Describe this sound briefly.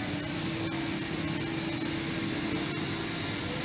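Serkon MC50 CNC fabric cutting machine running.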